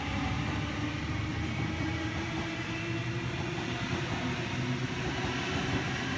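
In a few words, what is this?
electric train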